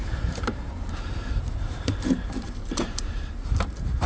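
Light metallic clicks and clinks, several in a row about a second apart, as a car's 12-volt battery terminal clamp is handled and fitted back onto its post, over a low steady rumble.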